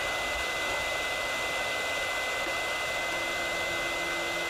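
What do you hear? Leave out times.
Hot air gun blowing steadily: an even rushing hiss with a thin, steady whine. It is softening the flexible adhesive that holds the voice-coil lead on a speaker cone.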